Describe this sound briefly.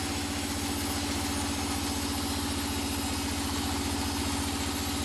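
Large band sawmill running with a steady motor hum, its blade hissing through hard teak planks as they are resawn, the cutting noise shifting a little as each board is fed through and repositioned. The saw is working hard in the very hard teak, with a blade the uploader calls blunt.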